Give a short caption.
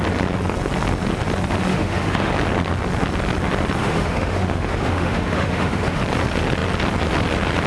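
Quadcopter drone's electric motors and propellers running in flight, heard through its onboard camera: a steady low hum under a rush of wind on the microphone from the prop wash.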